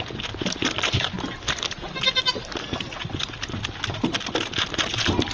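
Lamb suckling at a feeding bottle, with repeated wet sucking clicks, and one short, wavering bleat about two seconds in.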